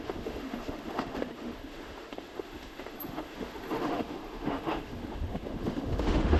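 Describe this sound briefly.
Mountain bike rolling over a rough trail: tyres on stones and the frame and chain rattling with many small knocks, with wind on the microphone.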